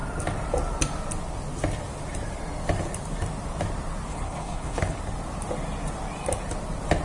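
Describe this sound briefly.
Small, irregular clicks and taps of metal multimeter probe tips touching and sliding on a phone circuit board.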